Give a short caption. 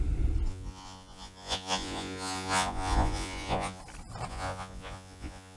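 Pages of a paperback activity book being turned and flattened by hand: paper rustling and rubbing.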